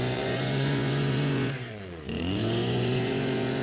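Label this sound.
brushcutter engine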